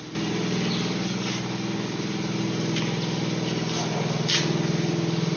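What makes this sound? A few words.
motor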